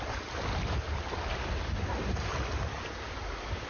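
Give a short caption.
Stream water rushing over rocks, with wind buffeting the microphone as a low rumble.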